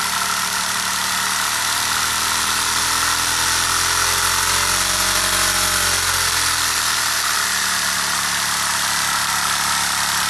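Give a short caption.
A Lego vacuum engine running steadily at nearly full throttle on a vacuum cleaner's suction, set to low power, during break-in, with a hiss of rushing air over the drone.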